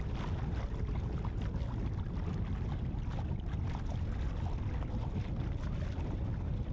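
Wind buffeting the microphone with a deep rumble and a steady rushing hiss, aboard a sailboat sailing fast under its headsail in a gusty breeze.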